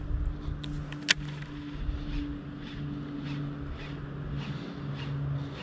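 Baitcasting reel being cranked on a retrieve: a soft ticking about twice a second, with a sharp click about a second in, over a steady low hum.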